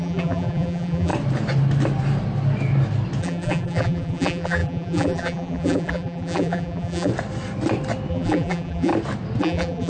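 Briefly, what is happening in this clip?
Cleaver chopping strips of peeled mango on a thick round wooden chopping block.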